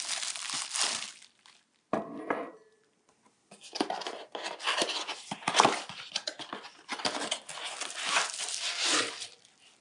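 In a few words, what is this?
paper packaging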